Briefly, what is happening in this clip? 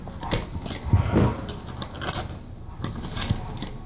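Hard plastic watch display case being handled and opened: scattered light clicks, taps and rustling of the plastic packaging.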